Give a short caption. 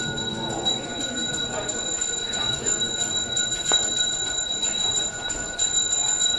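A priest's hand bell (genta) rung continuously: a steady high ringing with a fast tinkling rattle of the clapper, as used to accompany mantras. A low voice murmurs at times beneath it.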